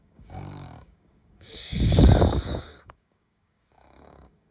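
Snoring: three snoring breaths, the middle one long and loudest, the last one faint.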